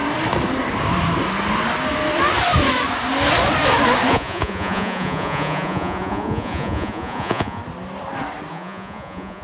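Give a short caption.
Several drift cars' engines revving up and down together, with tyre squeal and skid noise as the cars slide past.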